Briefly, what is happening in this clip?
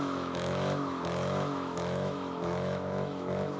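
2019 Dodge Charger R/T's 5.7-litre HEMI V8 idling.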